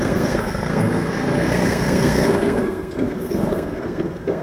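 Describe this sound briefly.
Go-kart engine running while the kart is driven along.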